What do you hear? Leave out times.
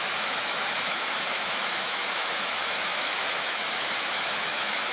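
Heavy rain falling on a sheet-metal roof: a dense, even hiss that holds steady, with no thunder.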